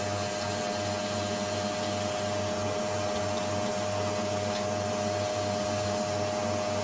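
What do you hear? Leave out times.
Vacuum cleaner running steadily, its hose nozzle sucking dust out of a DVR's cooling fan.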